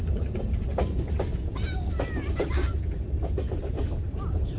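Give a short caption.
Freight train boxcars rolling past close by: a steady low rumble with irregular sharp clacks and knocks from the wheels on the rails.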